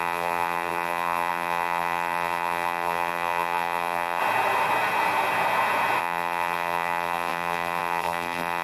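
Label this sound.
hiss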